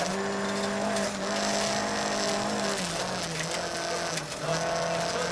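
Volvo 940 Evo rally car's engine running hard at steady revs in fifth gear, heard from inside the cabin over rough gravel and tyre noise. The engine note dips briefly three times, near the start, about two and a half seconds in and shortly after.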